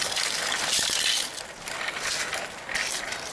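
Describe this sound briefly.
Stroller being pushed along a concrete sidewalk: faint, irregular scraping and rattling of its wheels.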